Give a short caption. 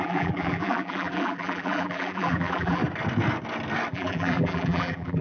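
A steel rod rasped back and forth against a wooden stake driven into the seabed: a continuous grating scrape of rapid strokes, with a few brief breaks. The noise and vibration are meant to make sea worms (sasing) come up out of the sand by themselves.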